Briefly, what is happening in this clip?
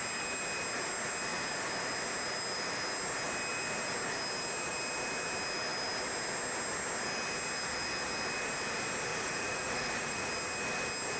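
Corded electric leaf blower running at full speed: a loud, steady high-pitched whine over a rush of air.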